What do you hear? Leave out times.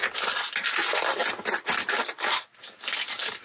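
Irregular crinkling and rustling of a chip bag and its glossy photo-paper sleeve being crimped and folded by hand.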